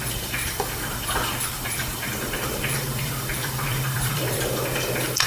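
Puppies lapping water from their bowl, heard as faint, rapid ticking laps over a low steady hum.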